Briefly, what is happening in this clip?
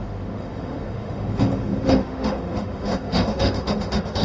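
Coloring strokes scratching on paper.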